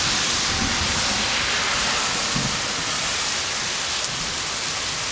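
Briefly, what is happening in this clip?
Heavy thunderstorm: hard rain falling steadily, with low rumbles of thunder.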